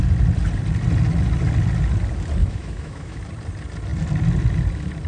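Small outboard motor running at low speed, a steady low rumble that eases off for a second or so past the middle and then picks back up.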